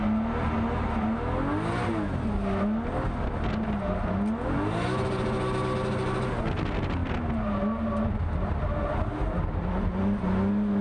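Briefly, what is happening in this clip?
Drift car's engine heard from inside the cabin, its revs rising and falling again and again through a drift run, with tyres squealing.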